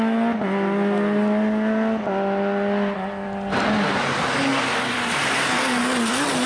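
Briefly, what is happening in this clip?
Rally car engines at full throttle. The first car's engine climbs through the revs.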